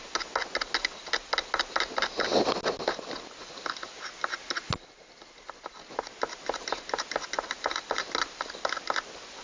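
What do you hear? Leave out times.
Small screwdriver tip scraping and picking carbon deposits off the brush holder of an outboard electric starter motor, a quick run of short scratchy clicks, cleaning away carbon build-up from the brushes.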